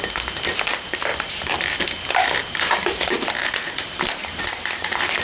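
Inflated latex modelling balloon being handled and twisted, giving short irregular rubs, crinkles and squeaks of the rubber.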